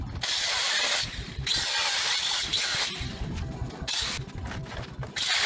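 Angle grinder biting into a rusty steel vehicle frame in four bursts of harsh grinding, the longest about a second and a half and one very short, with quieter running in between.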